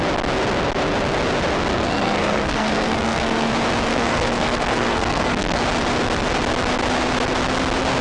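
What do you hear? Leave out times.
Motorcycle engine at racing speed heard from an onboard camera, buried in heavy wind noise on the microphone and very loud throughout.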